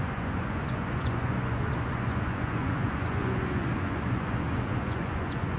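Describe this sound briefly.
Birds chirping: about a dozen short, high, falling chirps at irregular intervals, over steady outdoor background noise.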